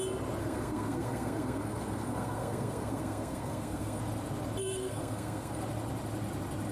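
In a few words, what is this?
car horn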